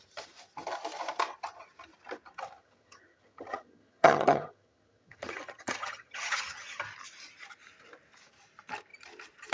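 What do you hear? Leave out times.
A cardboard toy box and its packaging being handled: scattered clicks and knocks with short spells of rustling.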